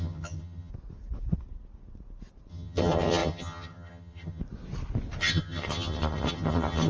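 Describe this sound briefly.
Metal hand tools clinking and knocking at a car's oil drain bolt, a 24 mm socket being worked on the just-loosened bolt.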